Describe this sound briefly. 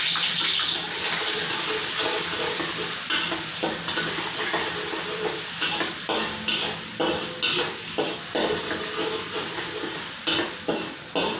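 Chopped garlic sizzling in hot oil in a stainless steel wok.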